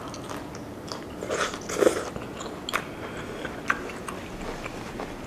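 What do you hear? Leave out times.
Close-miked mouth sounds of a person biting and chewing crisp green beans: irregular sharp crunches and wet clicks.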